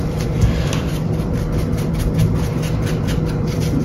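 Paintbrush bristles scrubbing dirt out of the metal mechanism of an overlock sewing machine: a quick series of faint scratchy strokes.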